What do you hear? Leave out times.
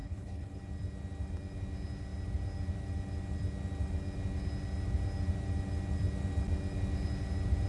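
Quadcopter drone's motors and propellers buzzing steadily.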